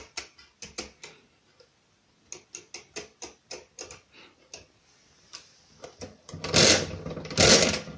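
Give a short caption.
Brunsviga pinwheel mechanical calculator being worked by hand. First come light clicks as the setting levers are moved.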